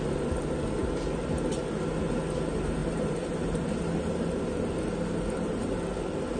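Wok of mustard greens and white mushrooms simmering under a glass lid: a steady hiss of cooking with a low, even hum from the stove.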